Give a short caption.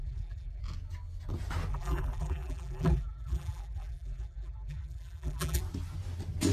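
Industrial sewing machine stitching in short runs.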